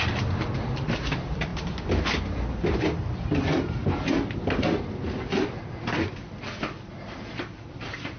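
Footsteps going down basement stairs, a step roughly every half second, then quieter steps on the floor below.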